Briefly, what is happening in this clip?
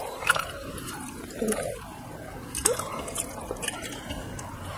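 Close-up chewing of mouthfuls of rice, with scattered wet clicks and smacks, and fingers mixing rice on steel plates.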